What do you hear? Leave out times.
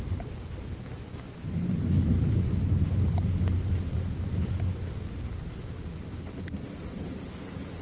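Thunder rolling over steady rain: two long low rumbles.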